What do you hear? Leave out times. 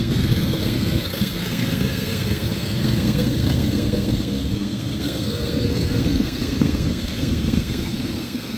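Freight train's tank cars rolling past, a steady rumble and clatter of steel wheels on the rails.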